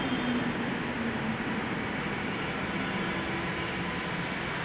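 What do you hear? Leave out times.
Metro train pulling in alongside the platform and slowing to a stop, a steady rumble with a motor whine that falls in pitch as it brakes.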